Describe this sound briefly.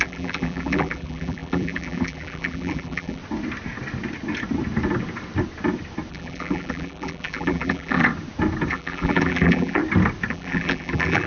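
Crabs clicking and scratching as they crawl over the wire mesh of a crab trap and its bait cage, heard underwater through a waterproof camera housing: a steady run of irregular sharp ticks and rasps.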